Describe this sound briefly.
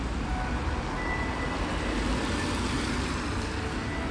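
Single-decker Alexander Dennis Enviro bus running steadily as it pulls slowly through a junction, with a low engine rumble and general street traffic.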